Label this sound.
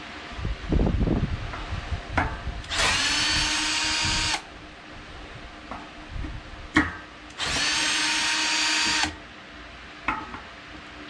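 power drill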